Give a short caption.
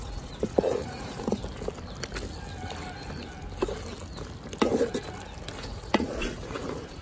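A spatula stirring curry in a metal cooking pot.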